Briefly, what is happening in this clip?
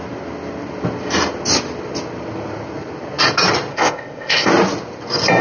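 Stone countertop slab being shifted and set on the base cabinets.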